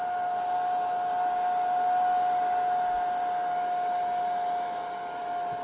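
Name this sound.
hair dryer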